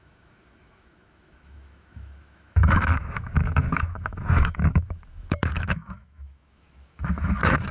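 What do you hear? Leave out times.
Camera handling noise.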